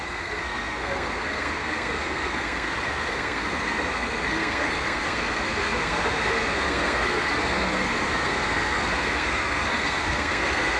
Soundscapes > Urban
Hackney Downs Overground in the rain.
Rain on the roof of Hackney Downs Overground train station. 13/1/26
underground, london, rainambience, field-recording, Overground, roof, tube, londonrain, rain, train